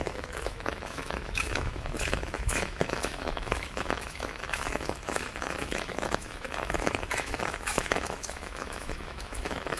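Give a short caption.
Heavy rain falling, a dense, irregular patter of drops.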